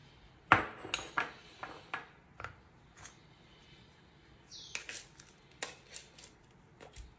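A ceramic bowl set down on a hard countertop with one loud knock, followed by a few quick clinks. A few seconds later, a run of lighter clicks and taps as an opened metal can of wet cat food is handled and tipped over the bowl.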